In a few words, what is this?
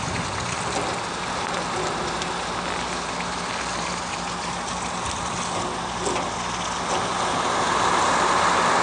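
rain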